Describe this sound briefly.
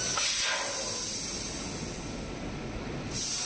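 Fiber laser tube cutting machine running, a steady loud hiss of assist gas jetting from the cutting head as it cuts steel tube.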